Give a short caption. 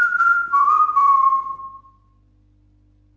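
A whistled tune in short phrases, the pitch stepping up and down between a few clear notes.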